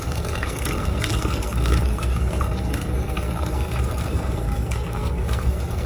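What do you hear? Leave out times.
Hot water poured gently from a small metal cup onto coffee grounds in a pour-over filter cone, trickling through into a glass carafe; faint and steady.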